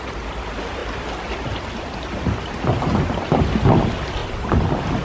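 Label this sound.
waves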